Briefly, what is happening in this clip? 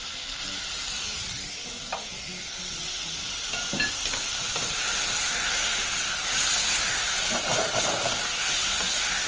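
Beef chunks sizzling in a pot as they brown at high heat, a steady hiss.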